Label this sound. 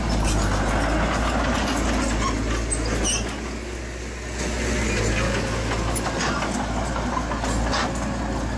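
construction machinery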